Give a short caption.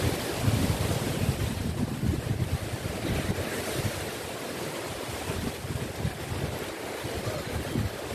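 Sea waves washing onto the shore, swelling and easing, with wind buffeting the microphone in gusts.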